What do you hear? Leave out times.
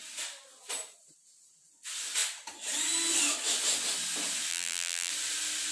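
Cordless drill driving screws into a modular cabinet, run in three bursts.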